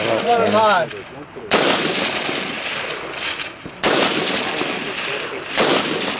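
Rifle fired from the prone position at long-range targets: three shots about two seconds apart, each followed by a long echo fading off the surrounding hills.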